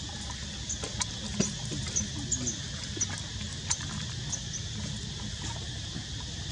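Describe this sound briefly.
Outdoor ambience.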